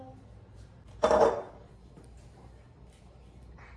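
Light clatter of a plastic knife being worked into a block of butter on a countertop, with one short loud sound about a second in and a brief voice at the very start.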